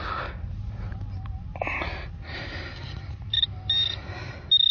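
Metal detector beeping on a target in the bottom of a hole: three short, steady high beeps in the second half, the last and longest the loudest. Before them, soft scuffs of dirt being moved.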